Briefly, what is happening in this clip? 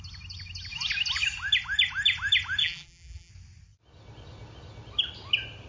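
Male northern cardinal singing: four phrases, each a quick run of repeated down-slurred whistles, the last the loudest.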